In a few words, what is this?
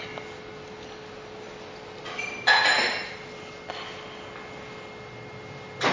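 keyboard parts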